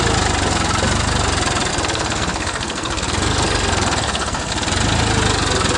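Massey Ferguson 241 DI tractor's three-cylinder diesel engine working hard as the tractor, stuck in deep mud, churns its rear wheels to pull out. The engine note swells twice in the second half.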